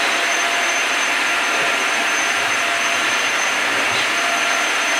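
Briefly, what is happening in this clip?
Steady background hiss with a faint, high steady whistle-like tone running through it, and a few faint single ticks.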